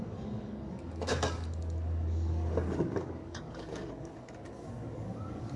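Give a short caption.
Knocks, clicks and handling sounds of a spray-painted board and painting materials being moved about on a table.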